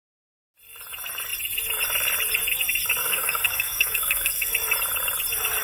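A rhythmic chorus of animal calls fading in about a second in: a fast pulsing trill that swells and falls about once a second.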